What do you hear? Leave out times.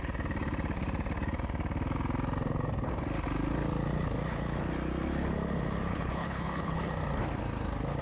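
Suzuki motocross bike engine running hard, its pitch rising and falling over and over as the throttle is worked on and off.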